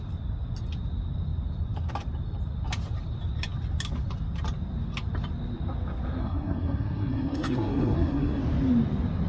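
A hen's claws clicking and scraping on the wooden perch and the coop door's frame as she climbs up and out through the open pop door, over a steady low rumble. A low hum comes in during the second half and drops away near the end.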